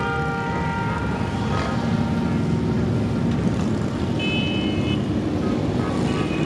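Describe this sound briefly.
A stream of cruiser motorcycles rumbling past at parade pace, their engines blending into one steady low drone. Horns honk over it.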